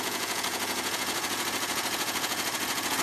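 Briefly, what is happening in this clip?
Overlock (serger) sewing machine running fast as it stitches along the edge of plaid fabric, with a rapid, even stitching rhythm.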